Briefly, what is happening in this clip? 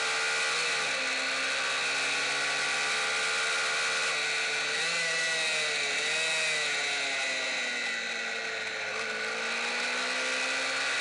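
Kayo MiniGP racing minibike's engine running hard, heard close-up from a camera on the bike. Its pitch drops as the bike slows for each corner and climbs again as it accelerates out, several times over.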